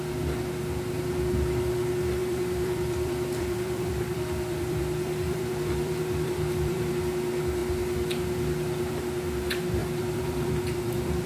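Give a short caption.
A steady hum with one constant tone over a low rumble, and a few faint soft clicks from eating crispy crab and rice by hand.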